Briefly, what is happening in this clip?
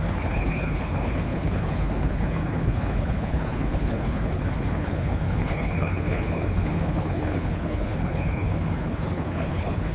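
Downtown street traffic: a steady hum of vehicle engines and road noise.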